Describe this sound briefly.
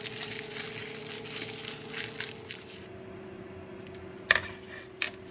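Metal spoon spreading and smoothing almond cream in a pastry tart shell: soft, irregular scraping and squishing, with a few sharp clicks of the spoon.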